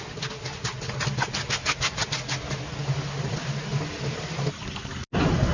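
Gloved hands scraping and pulling wet leaves and debris off a metal street-drain grate in shallow floodwater, with a quick run of clicks, about six a second, for about two seconds. Shortly before the end a cut brings in a louder steady rush of churning water.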